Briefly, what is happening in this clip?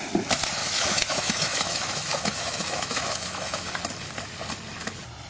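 Bare feet splashing through shallow floodwater on grass as two people run.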